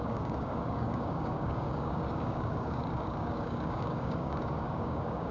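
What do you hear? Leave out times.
A steady low outdoor rumble throughout, with faint, sparse clicks of a tabby cat crunching dry food from a plastic tray.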